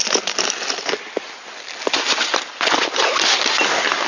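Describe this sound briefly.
Rustling with irregular sharp clicks and knocks as a caught pike is handled in gloved hands aboard an inflatable kayak.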